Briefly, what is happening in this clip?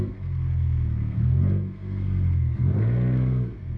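Car engine and exhaust under acceleration, the pitch rising and dropping back several times with short dips in loudness between pulls.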